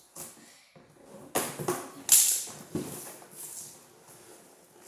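Toy packaging rustling and tearing as tape is pulled off, in irregular bursts, with the loudest about two seconds in.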